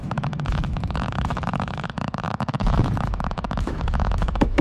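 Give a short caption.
Live-fire military gunfire: a steady run of rifle shots and machine-gun bursts, with some heavier bangs among them.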